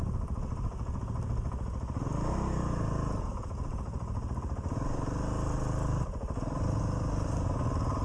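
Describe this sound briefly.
Honda CRF450RL's single-cylinder engine riding a trail.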